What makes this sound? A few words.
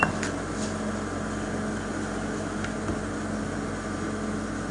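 diathermy machine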